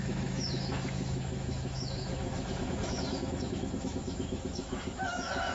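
A rooster crowing about four and a half seconds in, a long call that slides in pitch, over short high chirps from a small bird repeating about every second, and a low rapid throb in the background.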